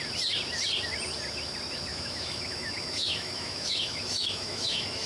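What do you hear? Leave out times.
Steady high-pitched drone of an insect chorus.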